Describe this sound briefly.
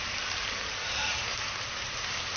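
Chopped onions, green onion and capsicum sizzling in oil in a non-stick wok, with a steady hiss.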